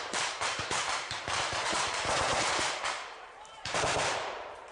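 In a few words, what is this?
gunfire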